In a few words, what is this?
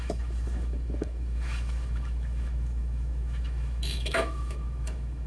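clink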